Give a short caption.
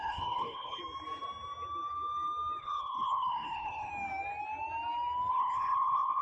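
Fire engine siren wailing loudly, its pitch sliding slowly.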